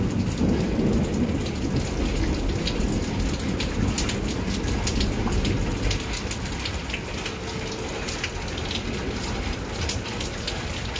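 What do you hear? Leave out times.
Thunderstorm: rain falling steadily, with several low rolls of thunder.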